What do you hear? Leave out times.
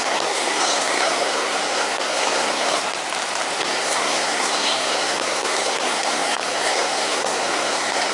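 Rain falling on river water: a steady hiss broken by frequent sharp ticks of single drops.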